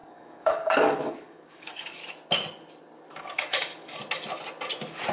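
Kitchen handling sounds: a few sharp knocks as containers are set down on the counter, then a run of light clicks and rattles.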